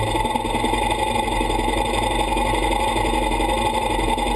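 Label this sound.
ATV engine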